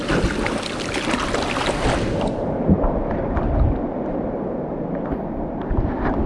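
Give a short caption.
Rushing, splashing water of a flooded, fast-flowing river heard right at the surface, with gurgling as the current washes around the camera.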